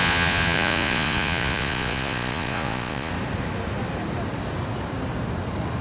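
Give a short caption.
Outdoor background noise heard from a high overlook.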